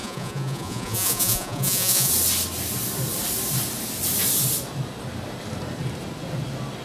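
About four short bursts of compressed air hissing, starting about a second in and ending a little past the middle, over a steady low drone of workshop machinery.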